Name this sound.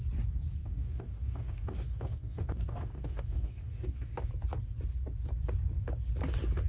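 foot rubbing dog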